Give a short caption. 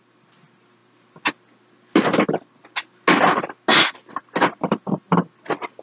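Makeup palettes and storage being rummaged through and handled.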